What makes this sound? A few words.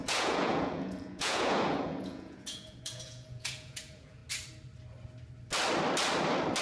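pistol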